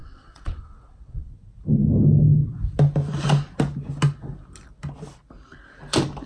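Makeup products being handled and set down: a dull bump about two seconds in, then two bursts of small clicks and taps from cases and brushes.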